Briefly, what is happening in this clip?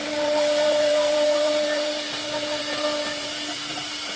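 CNC router spindle cutting wood with a profiling bit.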